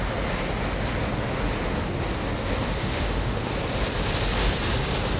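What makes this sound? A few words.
waterfall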